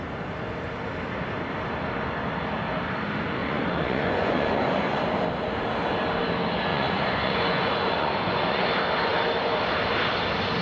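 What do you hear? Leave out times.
Four-engine Boeing 747-400 jet on landing approach.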